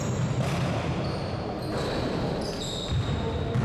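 Basketball game play in a gym: a basketball bouncing on the court amid steady gym noise.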